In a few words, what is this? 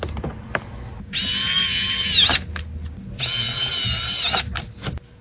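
electric screwdriver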